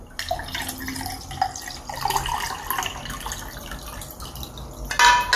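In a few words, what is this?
water pouring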